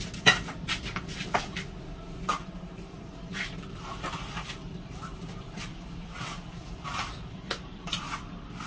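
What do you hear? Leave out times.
Steel trowel scraping and tapping in wet mortar as the bed for floor tiles is spread on concrete: irregular scrapes and light clicks.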